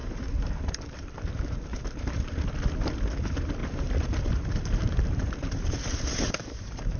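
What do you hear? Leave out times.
Electric mountain bike riding over a dirt trail: continuous rumble of tyres and wind on the on-board microphone, with frame and drivetrain rattles and knocks over rough ground.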